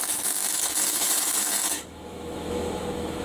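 Electric arc welder laying a test bead after being reassembled: a steady crackling hiss of the arc that cuts off suddenly about one and a half seconds in, leaving a faint low hum from the machine. This steady crackle is the sound a welder is judged by, by ear, to tell whether it is set and running right.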